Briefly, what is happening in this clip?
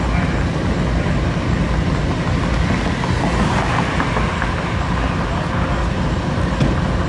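Diesel-electric freight locomotive idling at a standstill, a steady low engine hum with several fixed tones.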